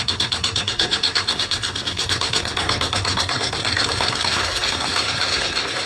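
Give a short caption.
Turning gouge cutting a red cedar bowl blank spinning on a wood lathe.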